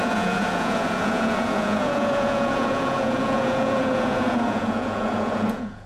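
Optimum 9900 high-speed blender running, blending peeled bananas into a thick crepe batter while the tamper is worked in the jug; its whine sinks slowly in pitch. It is switched off about five and a half seconds in and the motor cuts out abruptly.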